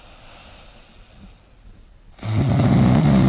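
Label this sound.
snoring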